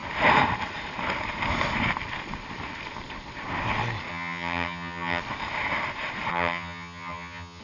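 Shallow water sloshing and wind rushing over an action-camera microphone, swelling and easing every second or so. The sound cuts in abruptly under half a second in, after dead silence.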